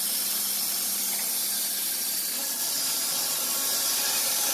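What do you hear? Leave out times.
Wood-Mizer LT15 portable bandsaw mill running on its electric motor, the band blade sawing steadily along a squared timber cant.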